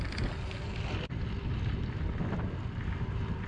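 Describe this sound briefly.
Wind buffeting the microphone of a camera on a moving bicycle, over the steady rumble of tyres rolling on a crushed limestone trail.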